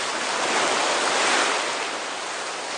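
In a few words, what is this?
ocean waves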